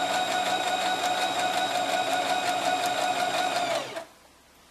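Brother XL2600-series electric sewing machine running at steady speed with an even, rapid rhythm of needle strokes over a motor whine while stitching a zigzag through fabric; it slows and stops about four seconds in.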